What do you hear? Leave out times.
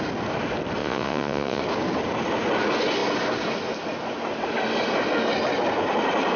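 Heavily loaded freight flatcars rolling past at speed: a loud, steady rush and clatter of steel wheels on the rails, swelling and easing slightly as the cars go by.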